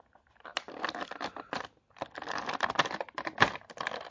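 Clear plastic packaging crinkling and crackling as it is handled, in two spells, with a sharp snap near the end.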